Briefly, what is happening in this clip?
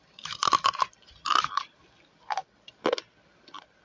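Close-miked crunching and chewing of an edible clay roll.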